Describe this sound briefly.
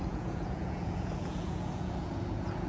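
Steady road and engine noise inside a moving car's cabin: an even low drone with a constant hum.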